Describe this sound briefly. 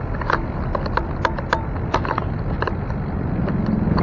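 Steady road and traffic noise heard from a moving bicycle, with sharp clicks and rattles from the bike over bumps.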